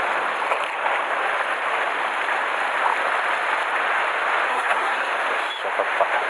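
Sea water washing and splashing against the rocks at the shoreline: a steady rushing hiss.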